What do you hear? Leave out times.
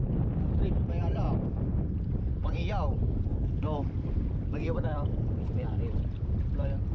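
Wind buffeting the microphone over a steady low rush of open water around a small boat, with men's voices calling out briefly now and then.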